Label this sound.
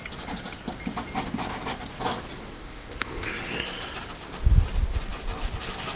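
marker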